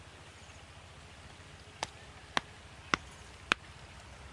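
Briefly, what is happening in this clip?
A hand-held stone pounding a wooden stake into the ground.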